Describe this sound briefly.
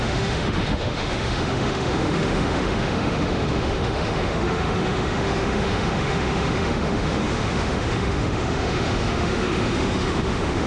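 Gasoline go-kart engine heard from the driver's seat, running hard around a lap, its pitch rising and falling through the straights and corners, under a heavy rush of wind and road noise.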